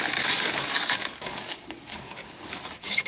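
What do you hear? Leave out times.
Lumps of charcoal crunching and cracking as metal blades on a hand-turned spindle drag them through the slotted comb of a homemade charcoal grinder. The sound comes in irregular gritty bursts with sharp clinks.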